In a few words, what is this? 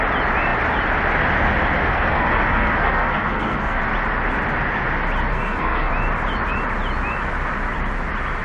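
birds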